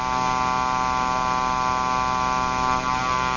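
A small unmanned aircraft's engine and propeller droning steadily at one pitch, holding constant power, cut off suddenly near the end.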